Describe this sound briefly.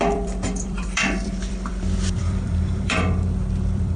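Needle-nose pliers working a wire keeper clip off a gas stove burner's spark igniter: about a dozen small, irregular metal clicks and scrapes over a steady low hum.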